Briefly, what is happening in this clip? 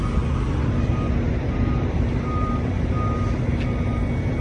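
Tractor-trailer backing up.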